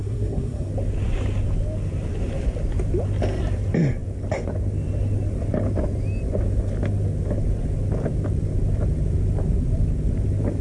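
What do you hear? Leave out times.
A motor running steadily with a low, even drone, with a few small clicks and knocks over it.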